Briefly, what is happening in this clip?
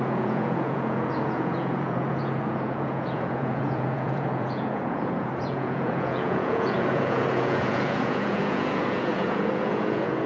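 City street traffic noise: a steady mix of engines humming and passing cars.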